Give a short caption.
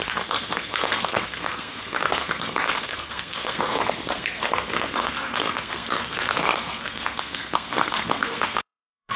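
Indistinct human voices talking in the background, mixed with frequent crinkling and clicking crackles.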